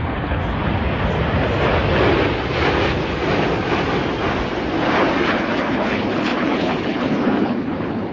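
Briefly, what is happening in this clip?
Jet noise from a formation of Red Arrows BAE Hawk trainer jets flying past.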